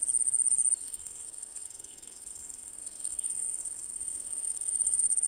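Insect's high, rapidly pulsing buzz that swells and stops abruptly about half a second in, then starts again softly and swells until it is loudest near the end.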